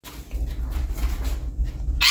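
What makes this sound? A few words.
parrot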